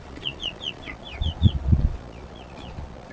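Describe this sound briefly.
Chickens calling in the coop: soft clucking and short high calls in quick runs, on and off throughout.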